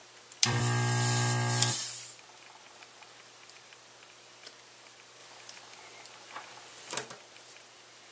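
Handheld vacuum desoldering gun's pump running for about a second and a half, an even buzz with a hiss of air as it sucks melted solder off a capacitor's joints on the circuit board. A few small clicks of handling the board follow, a short cluster near the end.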